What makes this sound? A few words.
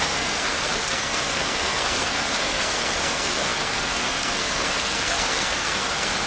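rain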